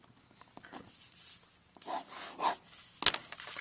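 Pen scratching on paper as the answer is written out and circled, with a couple of short, louder strokes, then a sharp click a little after three seconds in.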